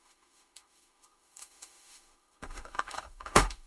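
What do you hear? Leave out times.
Trading cards and clear plastic card holders handled by gloved hands: faint light ticks and rustles.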